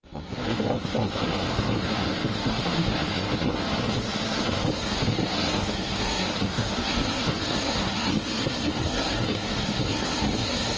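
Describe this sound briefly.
Marine travel lift's engine running steadily as it hoists a boat in its slings.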